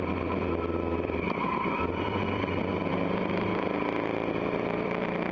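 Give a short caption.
Motorcycle engine running on the move at moderate road speed, with steady wind noise on the microphone. The engine note shifts in pitch a few times as the rider changes throttle.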